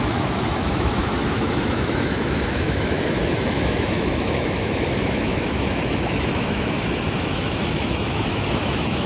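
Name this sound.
rushing water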